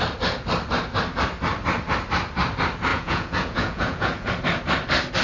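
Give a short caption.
Industrial steam locomotive working away.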